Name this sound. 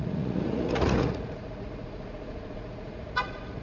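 sliding door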